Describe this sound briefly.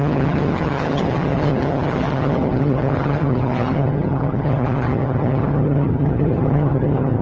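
Rocket Lab Electron's first stage, its nine Rutherford engines, at liftoff and climb-out.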